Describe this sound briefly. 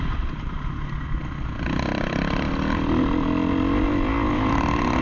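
Dirt bike engine revving up and down again and again as the rider accelerates, shifts and backs off around a motocross track, heard from a camera on the rider's helmet.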